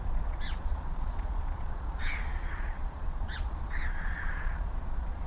Plymouth, UK - By estuary, Kinterbury Creek